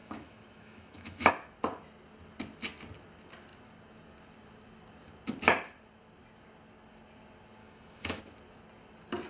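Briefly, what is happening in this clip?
Large knife chopping an onion on a wooden cutting board: irregular sharp knocks of the blade meeting the board, about fifteen in all.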